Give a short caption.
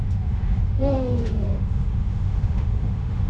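Steady low rumble of an airliner cabin.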